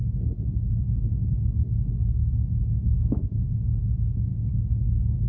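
Steady low rumble of wind buffeting the microphone on the open deck of a moving ferry at sea, with a light knock about three and a half seconds in.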